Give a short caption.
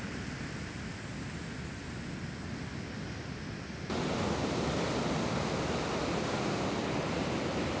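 Ocean surf breaking and washing up the beach, a steady rush of water noise with some wind on the microphone.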